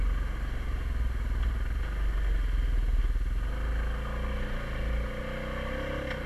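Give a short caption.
2020 Honda Rubicon ATV's single-cylinder engine running while it is ridden.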